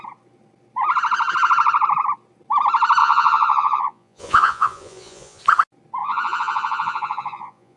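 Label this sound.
guinea pig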